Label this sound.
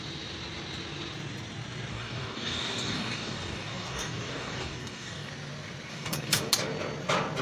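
metal clinking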